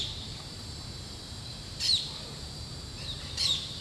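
A bird calling three times, each call a short high chirp sliding downward in pitch, over faint steady background noise.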